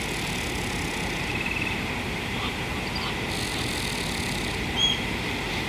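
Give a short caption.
Bush ambience: a steady low background rush with scattered bird calls.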